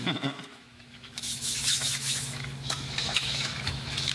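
Close-up chewing and wet mouth clicks of someone eating a brisket burger with jalapeño slaw, over one long low closed-mouth 'mmm' hum of enjoyment.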